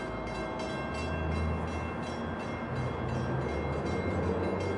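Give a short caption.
A train approaching unseen.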